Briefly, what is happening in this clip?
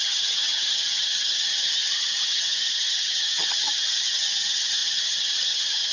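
Steady, high-pitched drone of an insect chorus.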